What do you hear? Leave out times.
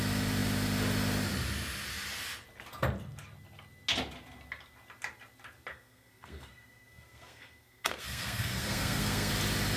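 Omniturn gang-tool CNC lathe running a cut, with a steady spindle hum and flood coolant splashing over the spinning part.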